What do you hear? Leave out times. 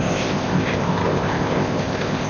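Inside a moving Mitsubishi city bus with its windows open: the bus's diesel engine running under steady road and street-traffic noise.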